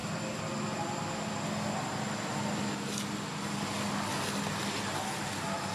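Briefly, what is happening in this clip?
Steady low hum over an even background hiss.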